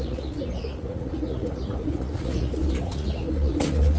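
Several domestic pigeons cooing in low, repeated phrases, with a few sharp clicks in the second half.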